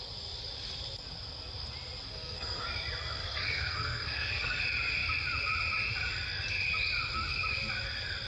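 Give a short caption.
Steady, high-pitched insect drone.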